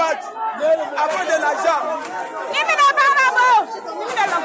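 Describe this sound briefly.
A crowd of people shouting and talking over one another, with several loud, high-pitched voices overlapping throughout.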